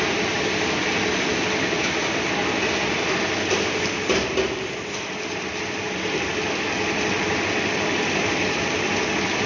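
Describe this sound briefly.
Steady mechanical drone of LPG cylinder plant machinery at a circumferential seam welding machine, with a few sharp metallic knocks.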